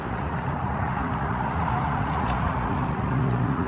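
Steady, even outdoor background noise, a hiss with no distinct events in it.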